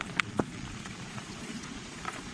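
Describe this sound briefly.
Steady rain falling on the lake water and the boat, with scattered sharp ticks of single drops.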